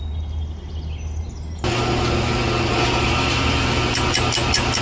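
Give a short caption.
Petrol pump dispensing.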